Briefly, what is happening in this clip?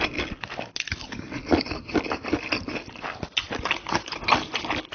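A person chewing food close to the microphone: a dense, unbroken run of wet mouth clicks and chewing.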